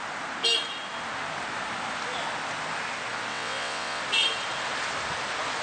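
Steady street noise of traffic on a wide avenue, with two short car-horn toots, one about half a second in and another near four and a half seconds in.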